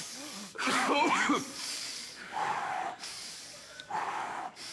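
A stage actor's theatrical gasping for breath in mock horror: a strained vocal cry with wavering pitch about a second in, then a run of hoarse, wheezing breaths of about half a second each.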